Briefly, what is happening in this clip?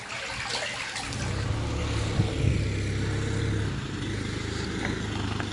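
Sewage water rushing through a sewer line under an open manhole.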